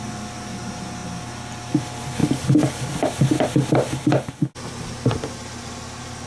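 Chicken pieces shaken in a lidded plastic tub of seasoned flour: a quick run of about ten soft thuds, roughly four a second, as the pieces knock against the tub, then one more thud a second later.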